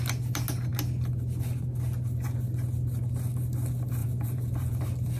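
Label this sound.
metal parts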